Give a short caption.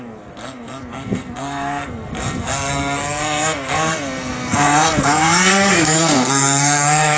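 HPI Baja 5B quarter-scale RC buggy's small two-stroke petrol engine revving up and down over and over as it is driven hard.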